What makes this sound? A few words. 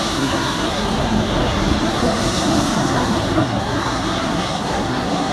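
ocean waves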